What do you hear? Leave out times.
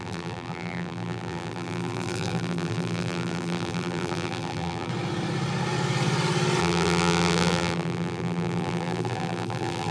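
Monster truck engine running and revving across an open arena, swelling and falling with the throttle.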